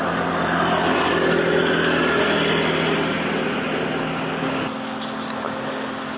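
A motor vehicle passing on a nearby road: its engine and tyre noise swell to a peak about two seconds in, then fade away slowly.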